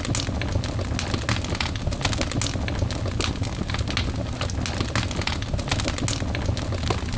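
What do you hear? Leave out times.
Fireplace fire crackling: a steady stream of irregular small pops and snaps, a few louder than the rest, over a low steady rumble.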